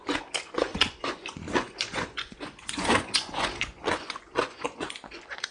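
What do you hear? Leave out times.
Two people biting into and chewing fresh cucumber slices: a stream of crisp, wet crunches at irregular intervals.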